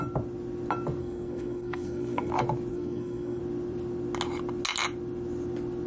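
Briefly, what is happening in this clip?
Light clinks and knocks of kitchen containers being handled and set down: a ceramic butter dish, its bamboo lid and a metal spreader knife.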